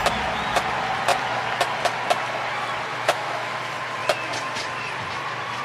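Crowd in a large stadium applauding, slowly dying down, with scattered individual claps standing out.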